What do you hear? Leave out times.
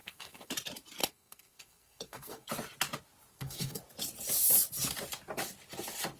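Handling noise from a cash-envelope budget binder: paper, card and plastic sleeves rustling, with scattered clicks.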